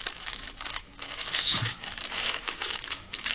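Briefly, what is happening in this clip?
A 2024 Topps Tier One Baseball foil card pack crinkling and tearing as it is opened by hand.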